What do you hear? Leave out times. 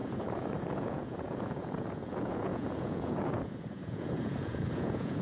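Heavy wind rushing over the microphone of a phone carried on a moving motorcycle, mixed with the motorcycles' engines and road noise.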